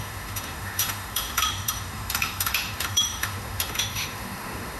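Metal kitchen utensils clinking against cookware: a run of sharp, ringing taps, thickest between about one and four seconds in, over a low steady hum.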